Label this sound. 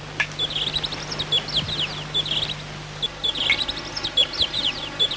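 bird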